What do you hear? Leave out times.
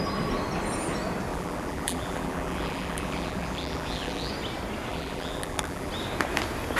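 Outdoor garden ambience.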